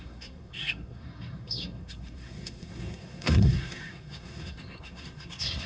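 Small cage birds chirping in an aviary: a few scattered high chirps, then near the end a quick run of falling chirps, about five a second. About halfway through there is one louder, lower sound.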